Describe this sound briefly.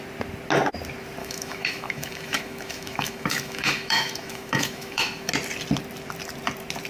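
Metal spoon clinking and scraping against a ceramic baking dish while chicken pieces are mixed into a thick yogurt marinade.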